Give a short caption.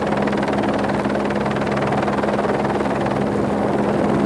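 Helicopter hovering low overhead.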